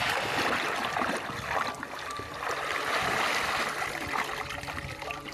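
Shallow muddy water sloshing and splashing as hands grope through it, then water pouring and dribbling out of a woven bamboo basket lifted from the water.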